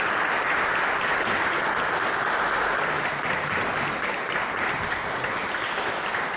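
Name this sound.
applause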